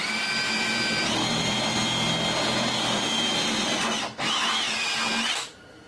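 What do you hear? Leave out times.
Power drill with a 3/16-inch bit drilling a hole through a snowmobile's aluminum tunnel.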